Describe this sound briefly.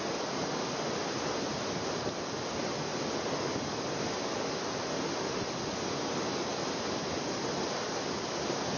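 Large waterfall pouring into its plunge pool: a loud, steady rush of falling water.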